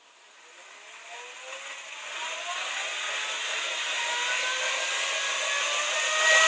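The electric motor of a crank-driven thrusting machine spins up as its speed knob is turned: a whir with a whine that climbs in pitch and grows louder over a few seconds, then gets louder again near the end.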